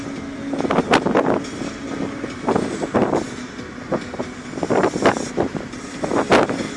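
Wind buffeting the phone's microphone in a moving car, in irregular gusts over the steady rumble of the road and engine.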